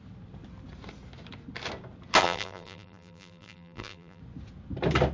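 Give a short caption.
Someone moving about a workshop: light shuffling and small taps.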